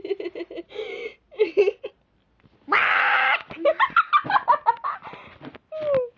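A girl laughing hard in quick bursts, breaking into a loud, shrill shriek about two and a half seconds in, then laughing on in short bursts.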